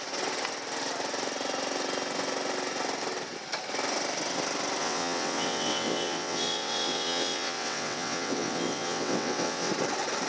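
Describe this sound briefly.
Small vehicle engine running with a steady rattle while the vehicle moves slowly through busy street traffic, with a few short high-pitched tones over it.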